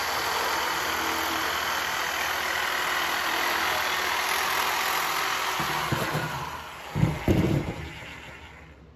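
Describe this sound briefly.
Handheld electric metal shear running and cutting through sheet steel.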